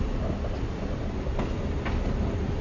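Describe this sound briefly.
BZmot diesel railcar pulling away and gathering speed, heard from an open window. The rumble of the engine and running gear grows steadily louder, and the clickety-clack of the wheels over rail joints comes closer and closer together as the train speeds up.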